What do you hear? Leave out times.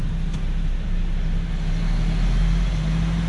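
Truck's diesel engine running at a low, steady drone, heard from inside the cab as it drives slowly.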